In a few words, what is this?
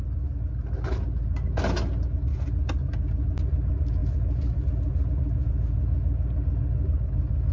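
truck engine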